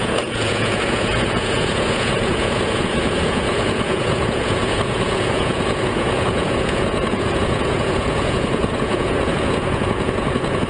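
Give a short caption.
Modified Power Wheels ride-on racing car running flat out, heard from a camera mounted on the car: a steady rush of drivetrain, tyre and wind noise.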